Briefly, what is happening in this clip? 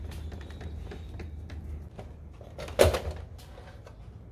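Plastic drain pan and casing parts of a wall-mounted air conditioner's indoor unit being fitted back by hand: scattered clicks and knocks as parts are pushed and snapped into place.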